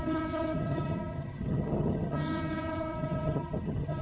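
Horn of a Nepal Railways diesel multiple-unit train sounding two long steady blasts, with a third starting near the end, over the low rumble of the train running on the track.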